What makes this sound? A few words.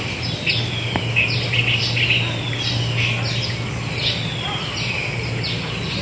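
rooster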